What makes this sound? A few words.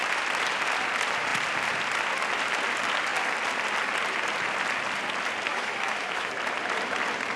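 audience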